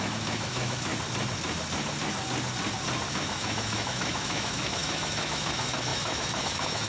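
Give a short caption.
MBO T960 paper folding machine running at production speed, feeding 12,500 sheets an hour.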